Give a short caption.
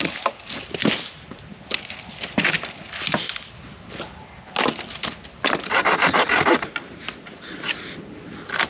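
Firewood being handled: sharp knocks and cracks of wooden sticks.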